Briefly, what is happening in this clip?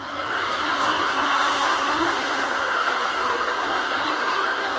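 Passenger train passing close by at speed.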